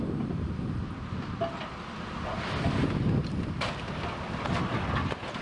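Long-reach demolition excavator working on a brick building, its diesel engine running under heavy wind buffeting on the microphone, with a sharp knock about three and a half seconds in.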